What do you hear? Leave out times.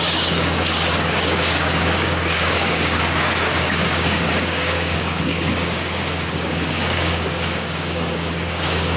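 Outboard motor running at steady speed on a small open boat under way, with wake water rushing past the hull and wind on the microphone.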